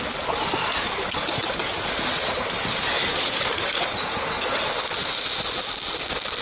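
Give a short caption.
Wood fire crackling under beef ribs grilling over the embers, with scattered sharp pops and a steady faint sizzle.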